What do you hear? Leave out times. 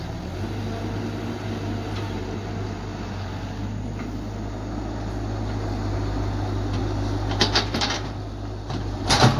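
Caterpillar 312 hydraulic excavator's diesel engine running steadily under digging work.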